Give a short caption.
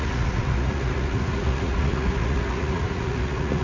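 Car driving on a wet, slushy road: a steady low rumble of engine and tyres.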